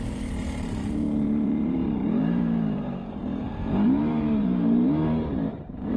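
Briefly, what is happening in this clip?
Sherco enduro dirt bike engine revved again and again in short throttle blips, each rising and falling in pitch, with a lower running note between them.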